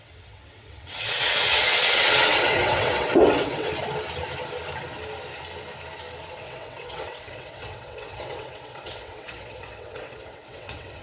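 Thin coconut-and-water mix poured into hot oil in a stainless steel kadai: a sudden loud hiss and splash about half a second in, which slowly fades to a soft sizzle. One sharp metal clink comes about three seconds in.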